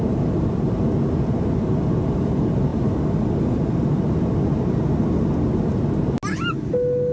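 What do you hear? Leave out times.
Steady in-flight cabin drone of a Boeing 757-232 during descent: engine and airflow noise, heard from a window seat over the wing.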